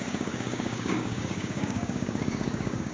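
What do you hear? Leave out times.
Scrap-handling crawler crane's diesel engine running steadily, a low hum with a fast even throb, while its orange-peel grapple works the scrap pile; a few short knocks of metal scrap stand out.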